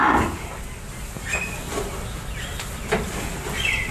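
A loud, long held call breaks off and falls away in the first half second. Then faint bird chirps and a few soft scrapes and taps of a hoe working loose soil.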